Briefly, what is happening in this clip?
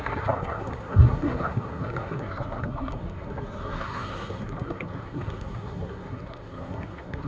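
Muffled underwater noise heard through a camera's waterproof housing: a steady rush and gurgle of scuba divers' exhaled bubbles, swelling and easing, with a few short knocks.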